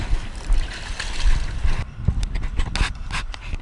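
A landed tailor slapping and flapping on wooden jetty decking: a run of quick, irregular knocks in the second half, over a low rumble of wind on the microphone.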